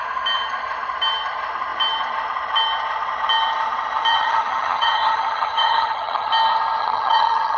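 Sound system of a Bachmann Alco switcher model playing a diesel locomotive bell, ringing evenly a little more than once a second over a steady engine hum, heard through the model's small speaker.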